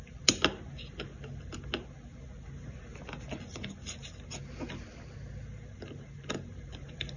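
Small plywood and clear plastic pieces of a mechanical iris handled by fingers: faint scraping with scattered light clicks as the pieces and pins are pressed and nudged to line up. One of the pins is not straight. The sharpest clicks come just under half a second in and shortly before the end.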